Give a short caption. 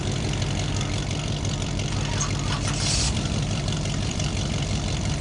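A steady low engine-like drone, with a few light clicks and rattles over it.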